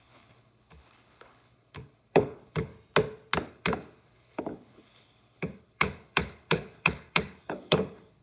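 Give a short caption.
Claw hammer tapping small 4-penny finish nails in at an angle to toe-nail a wooden post to the floor.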